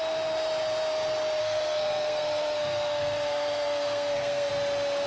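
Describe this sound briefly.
A Spanish-language football commentator's long drawn-out goal shout, one loud held "gooool" sinking slowly in pitch, over a cheering stadium crowd.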